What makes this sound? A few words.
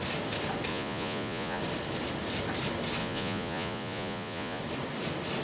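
hair rubbing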